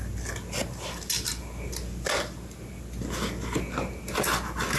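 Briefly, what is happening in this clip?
A hand-held grabber tool clicking as it grips, lifts and tips a small foil-wrapped toy trash bin over a paper bag, with papery rustling. The clicks and short rustles come irregularly.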